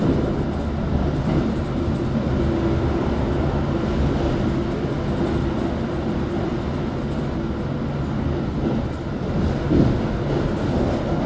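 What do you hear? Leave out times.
Keikyu New 1000 series electric train with Siemens GTO inverters, heard from inside the carriage while running at speed: steady wheel-on-rail rumble with a level hum.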